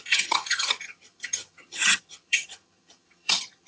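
A person chewing food close to the microphone, in irregular short bursts, with the loudest about two seconds in and again about three and a half seconds in; the food is marinated onion.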